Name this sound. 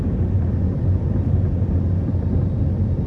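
jet engine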